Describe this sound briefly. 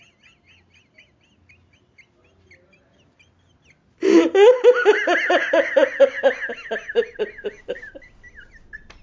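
Elderly man sobbing, stifled into a cloth pressed to his mouth.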